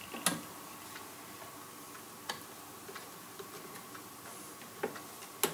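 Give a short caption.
Hand pop-rivet gun being worked, giving a scattering of sharp metal clicks as its handles are squeezed, about seven in all.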